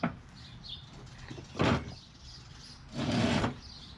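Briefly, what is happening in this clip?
Lawn tractor mower deck being unhooked and dragged out from under the tractor: a series of about five separate metal clanks and scrapes.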